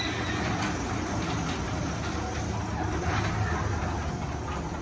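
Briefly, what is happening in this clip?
Sectional garage door being raised by a ceiling-mounted electric opener: a steady mechanical rumble of the motor and the door panels rolling up their tracks.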